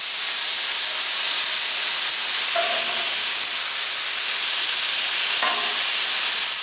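Steak pieces sizzling steadily on a hot ridged grill pan, a continuous high hiss.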